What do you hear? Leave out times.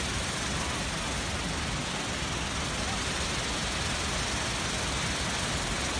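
Steady, loud rush of a large waterfall: a wide river pouring over rock ledges into churning white water.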